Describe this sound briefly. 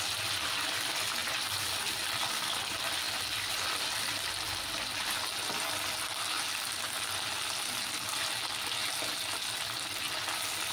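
Small tangra fish frying in hot mustard oil in a kadai, giving a steady sizzle.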